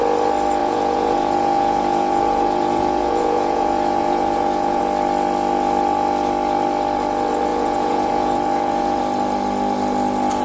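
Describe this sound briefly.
A Gaggia Viva Deluxe espresso machine's vibratory pump humming steadily while priming, pushing a stream of water out of the steam wand into a plastic tub.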